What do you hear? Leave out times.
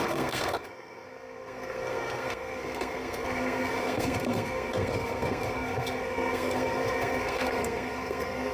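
Scattered clicks and clacks of plastic and metal computer parts being handled: cable connectors, a RAID controller card and a hard-drive hot-swap tray. Under them runs a steady machine hum with several fixed tones.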